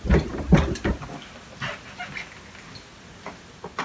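Footsteps thumping down a flight of stairs in the first second, then a quieter stretch with a few light knocks.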